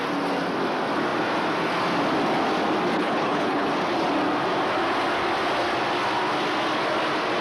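A pack of race trucks' engines running steadily around the oval, a continuous loud drone with no single truck standing out.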